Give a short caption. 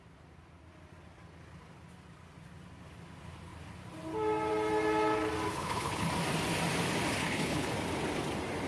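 Diesel-hauled freight train of fuel tank wagons approaching, its rumble growing.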